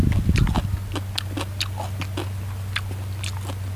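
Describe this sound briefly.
A person chewing and biting fresh raw vegetables, with many short crisp crunches all through.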